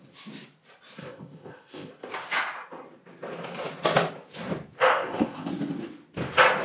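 Wooden drawer being slid in and out on metal side runners, with several short sliding rushes, some ending or starting with a knock.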